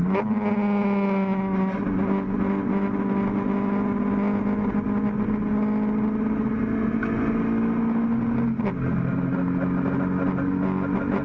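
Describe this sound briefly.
In-car sound of a Mk1 Toyota MR2 race car's four-cylinder engine running hard on track, holding a steady high note for long stretches.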